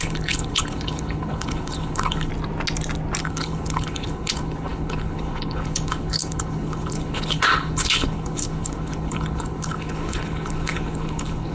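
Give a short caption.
Bubble gum being chewed close to the microphone: wet smacks and clicks at an uneven pace, with a few louder sharp snaps.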